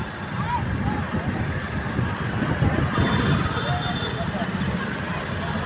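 Street procession din: a mix of crowd voices over a heavy, steady low rumble from the vehicles and sound equipment, with a brief high steady tone about three seconds in.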